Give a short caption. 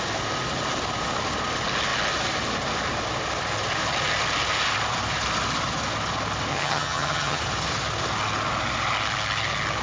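An AS.332B Super Puma and an AW101 helicopter running close by on the ground, rotors turning: steady, loud rotor noise with the turbines' whine over it.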